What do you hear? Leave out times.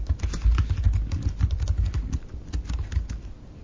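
Typing on a computer keyboard: a fast, uneven run of keystroke clicks with brief pauses.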